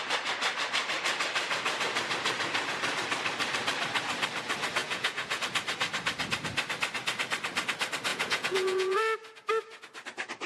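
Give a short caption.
Steam locomotive working toward the listener, its exhaust chuffing in quick, even beats.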